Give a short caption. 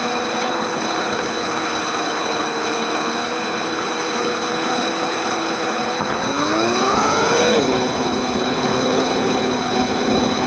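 Motorcycle engine on the move.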